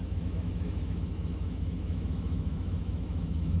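Pickup truck engine running steadily at low revs as the truck creeps along with one rear corner riding on a wheeled dolly.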